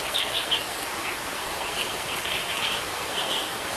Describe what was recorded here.
Stream flow sound, Birds singing, Zoom H2n MS+XY